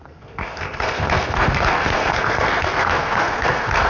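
An audience applauding, starting about half a second in and quickly building to steady clapping.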